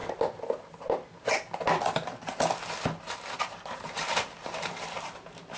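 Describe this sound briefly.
Cardboard boxes and paper packaging being handled and set down on a tiled countertop: irregular knocks, taps and rustles.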